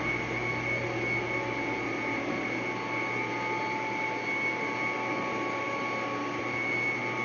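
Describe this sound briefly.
A machine running steadily.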